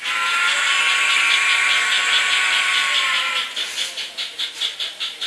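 Steam-locomotive sound from an HO-scale model's DCC sound decoder: a whistle sounding a short toot, then a long blast of about three seconds that sags in pitch as it dies away, over a steady beat of exhaust chuffs, about four to five a second, which carries on alone near the end.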